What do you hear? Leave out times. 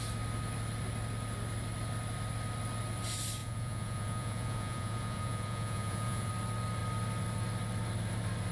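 Kansas City Southern diesel locomotives running with a steady low engine drone, slowly getting louder.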